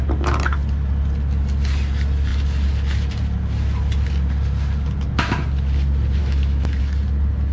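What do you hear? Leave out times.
Handling noises as a fishing rod in a cloth bag is pulled out of its cardboard shipping tube: rustling and scattered sharp clicks.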